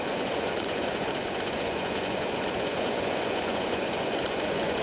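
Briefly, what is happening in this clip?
Buell 1125R's 1125 cc V-twin running steadily at cruising speed, heard from on the moving bike together with wind and road noise. The sound stays even, with no revs or gear changes.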